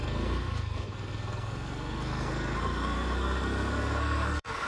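Motorcycle engine running as the bike rides along, its pitch shifting a few times, under a steady rush of wind on the helmet-mounted phone's microphone. The whole sound drops out abruptly for an instant near the end.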